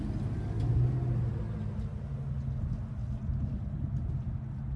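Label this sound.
pickup truck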